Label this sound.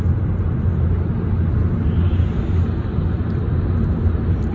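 car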